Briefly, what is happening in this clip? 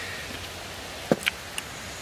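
Eating sounds: a scatter of short wet smacks and clicks as meat is sucked and chewed off a pork neck bone.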